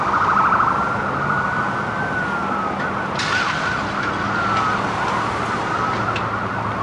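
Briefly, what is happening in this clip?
Emergency vehicle sirens.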